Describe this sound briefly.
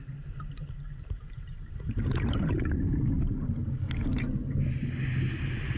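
Scuba diver breathing through a regulator, heard underwater.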